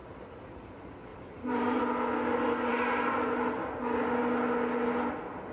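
Multi-tone locomotive air horn sounding in separate blasts: a long one starting about one and a half seconds in, a shorter one after a brief gap, and a third starting near the end.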